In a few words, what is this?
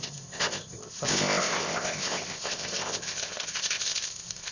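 charcoal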